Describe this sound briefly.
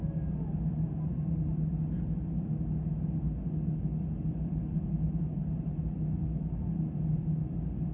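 Airbus A320 jet engines heard from inside the cabin: a steady low rumble.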